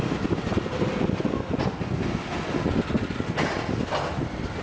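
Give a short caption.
Loaded-train string of coal gondola cars rolling past close by: a steady, loud rumble of steel wheels on rail with scattered clacks, and wind on the microphone.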